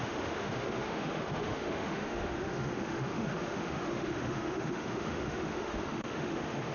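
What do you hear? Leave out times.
Creek water rushing over rocks.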